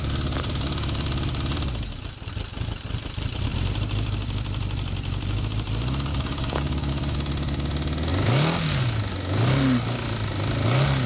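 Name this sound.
motorcycle engine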